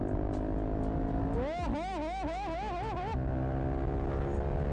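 Bajaj Pulsar RS200's single-cylinder engine with a loud exhaust, running while riding, its pitch slowly rising as the bike gathers speed. A wavering, warbling tone sounds over it for about a second and a half, starting about two seconds in.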